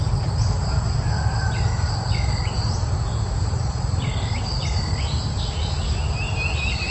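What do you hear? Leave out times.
Outdoor insect chorus, a steady high trill, with frequent short high chirping calls scattered over it and a steady low rumble underneath.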